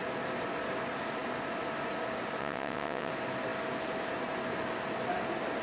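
Steady hum and hiss of running machinery, with one constant whining tone held throughout and no change in pace.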